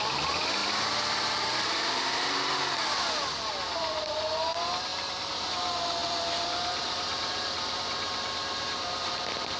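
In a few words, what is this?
car engine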